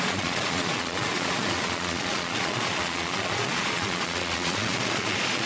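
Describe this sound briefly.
Model freight train rolling along the layout's track behind an old-style model electric locomotive: a steady rushing rattle of many small wheels on the rails, with a low hum underneath.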